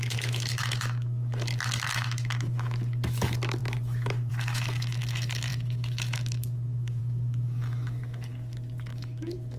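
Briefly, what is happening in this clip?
Crinkly packaging being handled in several short bursts as cat treats are doled out, over a steady low hum.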